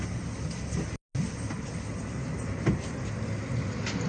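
Twin Yamaha 250 outboard motors running with a steady low drone. The sound cuts out completely for a moment about a second in.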